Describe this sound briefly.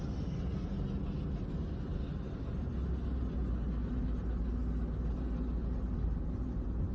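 Steady engine and road noise from inside a moving vehicle on a highway.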